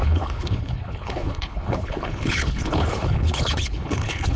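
Wind on the microphone and water lapping against a jet ski's hull make a steady low rumble. Scattered small clicks, taps and splashes run through it, busiest around the middle.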